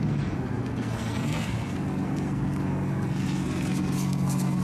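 Engine of a passing motorized watercraft running on the river, its pitch dipping and rising in the first couple of seconds, then holding steady and growing slowly louder.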